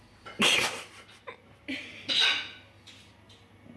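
Jack Russell terrier snarling in short, harsh bursts with its teeth bared, loudest about half a second in and again about two and a half seconds in: a warning to keep off its treat.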